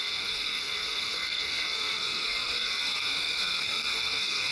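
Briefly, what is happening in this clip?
Electroacoustic stage score.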